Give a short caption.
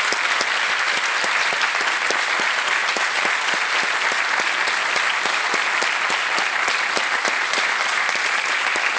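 Audience applause, many hands clapping together.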